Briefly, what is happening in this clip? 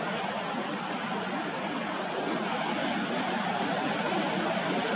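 Steady, even rush of sea surf.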